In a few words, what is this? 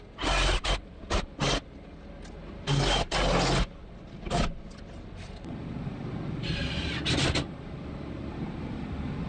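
power tool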